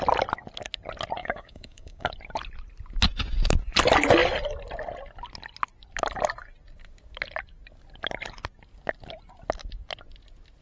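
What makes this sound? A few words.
water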